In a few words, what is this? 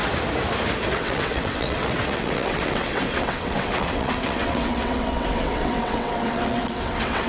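freight train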